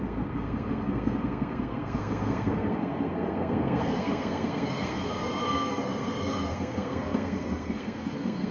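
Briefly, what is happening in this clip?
Class 142 Pacer railbus running, heard from inside: a steady rumble of engine and wheels on the track.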